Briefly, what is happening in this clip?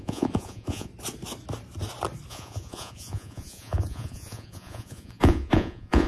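Chewing a mouthful of cornstarch: a dense run of small, crisp crunches.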